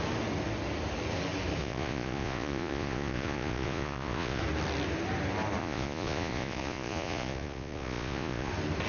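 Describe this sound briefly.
Several motocross bikes racing around an indoor arenacross track, their engines revving hard and continuously.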